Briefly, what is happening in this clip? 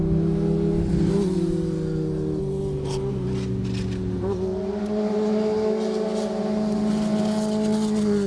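Inline-four sport motorcycle engines running at high revs, their note stepping and bending up and down several times with throttle changes.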